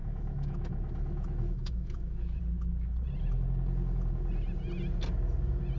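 Steady engine and road drone of a car being driven, heard from inside the cabin, with a couple of sharp clicks.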